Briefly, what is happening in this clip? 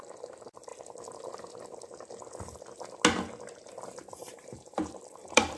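Lamb stew in tomato sauce simmering in an open pot, bubbling steadily.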